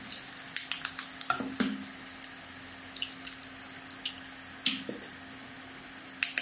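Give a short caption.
Onions and chillies sizzling in oil in a nonstick kadai, a steady hiss, broken by a few sharp knocks as eggs are cracked into the pan.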